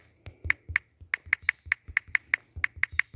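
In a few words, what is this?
clicking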